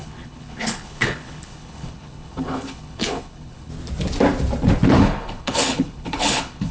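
A cardboard trading-card box being handled and moved about on a table: a scatter of light knocks and rubs, the loudest about five seconds in.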